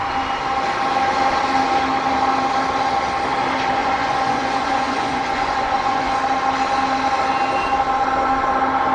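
Freight train with diesel locomotives running: a steady rumble under several held whining tones.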